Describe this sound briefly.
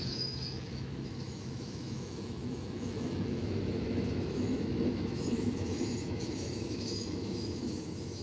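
Passenger train hauled by a diesel locomotive pulling out: one short horn blast.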